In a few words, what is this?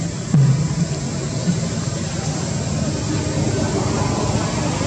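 vehicle engine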